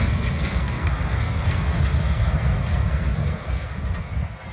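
Low rumble from a toppled water tower's tank right after it slams into the ground, with scattered crackles of breaking debris and wind buffeting the microphone; it eases off near the end.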